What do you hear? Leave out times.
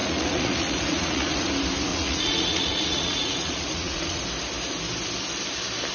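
Oil sizzling steadily under a ragi roti frying on a hot flat griddle (tawa), just after it has been flipped and oiled.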